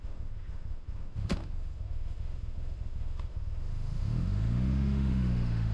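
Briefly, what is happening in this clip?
1964 MG Midget's BMC A-series four-cylinder engine pulling on the road, heard over a steady low rumble of wind and road noise.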